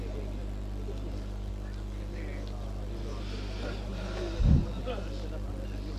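Steady electrical hum from a public-address system in a pause between speech, with faint voices in the background. A single low thump comes about three-quarters of the way through.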